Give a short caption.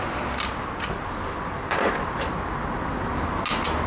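Sporadic light clicks and knocks of metal motorcycle parts being handled: about nine sharp taps spread unevenly, around the exhaust silencer and the rear footpeg bracket mounts.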